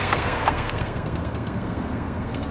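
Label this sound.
motorcycle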